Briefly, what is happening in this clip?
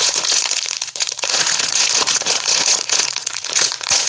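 Plastic surprise-packet wrapper crinkling continuously as it is squeezed and worked open by hand.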